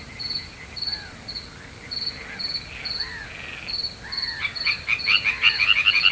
Sarnów, Poland - Sarnów Stawy ( binaural )
Evening tumult of water zoo.